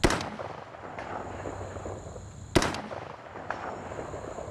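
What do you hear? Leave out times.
An M4 carbine in 5.56 mm fired in slow, aimed single shots.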